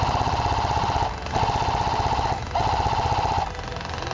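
Airsoft rifle firing on full auto in three bursts of about a second each, a rapid mechanical rattle with short pauses between; the firing is quieter near the end.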